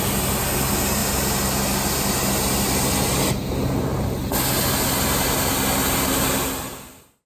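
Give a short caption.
Hot-water extraction carpet-cleaning wand drawn across carpet: a steady loud hiss of spray and vacuum suction over the low hum of the machine.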